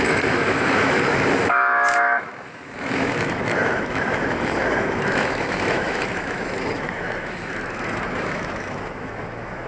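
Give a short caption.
Wind and traffic noise heard through a camera mounted on a bicycle riding in city traffic.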